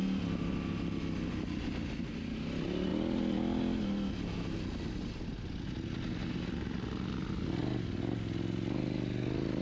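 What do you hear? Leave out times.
KTM 790 Adventure R's parallel-twin engine under way, heard from on board.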